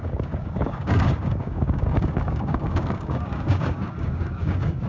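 Small mine-train roller coaster running along its steel track, heard from on board: a steady low rumble with constant clattering and rattling of the wheels and car.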